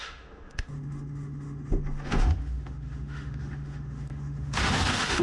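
Plastic produce bags rustling and crinkling loudly right at the microphone as they are handled on a refrigerator shelf, starting near the end, over a steady low hum, with a few knocks about two seconds in.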